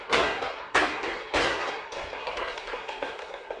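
A group of dancers stamping in flamenco shoes on a wooden studio floor, doing zapateado footwork in time. Three strong stamps come roughly two-thirds of a second apart in the first two seconds, then softer, quicker foot taps follow.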